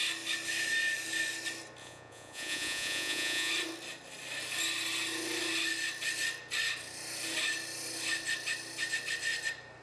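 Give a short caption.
Parting tool cutting a depth stop into wood turning on a lathe: a steady scraping hiss, broken by several brief pauses, over the lathe's steady low hum.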